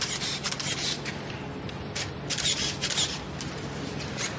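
Handheld camera shutter firing in several quick bursts of clicks, with a faint steady low hum underneath.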